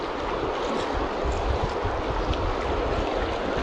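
Steady rush of a flowing river, the water up and moving.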